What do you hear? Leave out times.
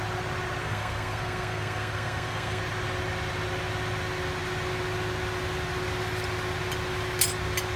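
Heavy diesel engine of a loaded log truck idling steadily.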